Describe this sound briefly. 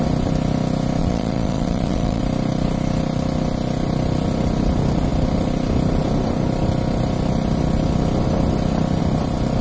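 Outrigger fishing boat's gasoline engine running steadily at an even speed.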